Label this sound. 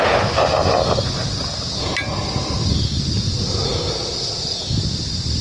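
rifle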